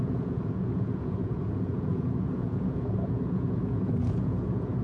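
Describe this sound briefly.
Steady low rumble of a car driving at speed on an expressway, tyre and engine noise, with a few brief faint clicks.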